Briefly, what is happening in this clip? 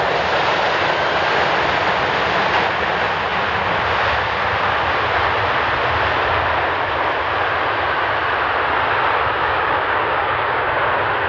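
Boeing 767-300ER airliner's jet engines on landing rollout.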